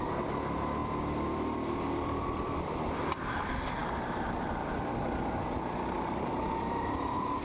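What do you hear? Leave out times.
Go-kart engine running under load during a lap.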